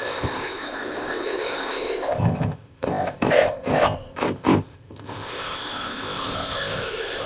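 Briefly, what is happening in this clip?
Cordless drill driving screws through a subwoofer driver's frame into the wooden baffle.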